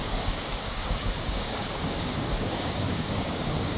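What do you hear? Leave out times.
Steady rain during a thunderstorm.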